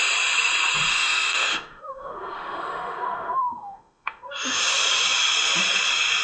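Two long draws on an EHpro Kelpie rebuildable tank atomizer with a 0.39 ohm coil fired at 45 watts: a steady airy hiss of air pulled through the airflow across the firing coil, each draw lasting about two and a half seconds. Between them a softer breathy exhale, and a single click just before the second draw.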